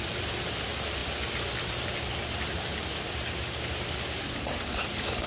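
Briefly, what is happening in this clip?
Steady patter of falling rain outside.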